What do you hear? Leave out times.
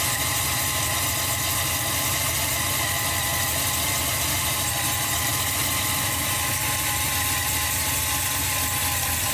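A car engine idling steadily with a deep, even rumble.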